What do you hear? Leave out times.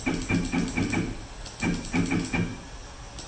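Soft clicks in small clusters, a few clicks at a time with pauses between, as a CNC router's X axis is jogged toward the edge of the board in 0.01-inch steps with the bit turned by hand to feel for contact.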